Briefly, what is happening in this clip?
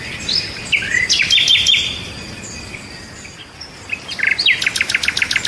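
Small songbirds chirping, high-pitched, in short bouts.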